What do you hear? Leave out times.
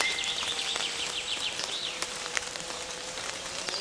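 Forest ambience: songbirds singing short high phrases and trills, with scattered light ticks of drops falling.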